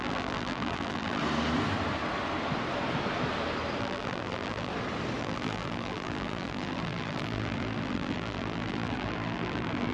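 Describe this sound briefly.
City road traffic.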